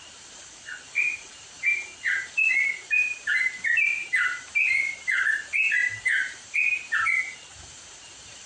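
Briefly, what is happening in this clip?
Yellow-vented bulbul (trucukan) singing loud, rapid phrases of short chirping notes.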